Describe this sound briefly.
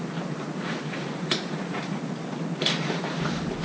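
Nylon straps and fabric of an inflatable life jacket rustling as it is handled and lifted, with a few sharp clicks, over a low steady hum.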